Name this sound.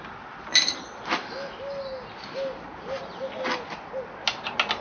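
bolts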